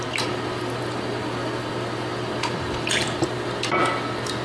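Sparse light clicks and taps of a wooden spoon and a pouring cup against a saucepan, with small liquid drips, as a flour-and-milk mixture goes into gravy. The loudest knock comes about four seconds in, over a faint steady hum.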